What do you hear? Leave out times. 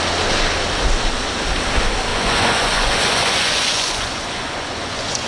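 Rough surf breaking and rushing at an inlet, with wind buffeting the microphone in a heavy low rumble; the wash swells and eases in surges.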